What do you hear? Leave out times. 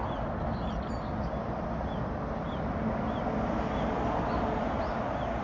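Steady roar of expressway traffic, with a small bird repeating short high chirps throughout.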